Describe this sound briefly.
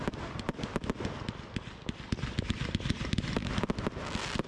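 Fireworks display close to the firing line.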